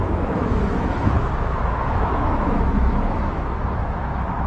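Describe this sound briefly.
Outdoor noise.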